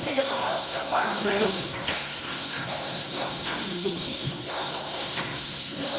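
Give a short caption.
Drywall pole sander rasping back and forth over dried joint compound on a ceiling: a steady, scratchy hiss that pulses with each stroke.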